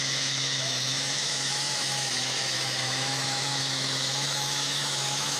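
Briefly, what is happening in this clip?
International Harvester pulling tractor's turbocharged diesel engine running at full throttle under heavy load as it drags the weight sled, with a high whine over the engine note.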